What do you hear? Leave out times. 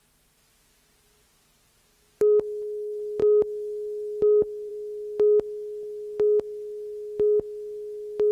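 Countdown leader tone on a television news tape.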